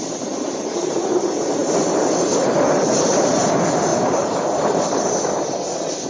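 Glass-fibre L-59 model jet flying past high overhead: a rushing jet sound with a thin high whine, swelling to its loudest about two and a half to three and a half seconds in and then easing off.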